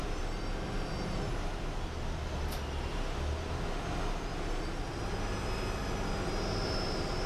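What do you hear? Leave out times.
Interior ride noise of a moving 2015 Gillig Advantage transit bus: a steady low engine and drivetrain drone with road noise and rattles.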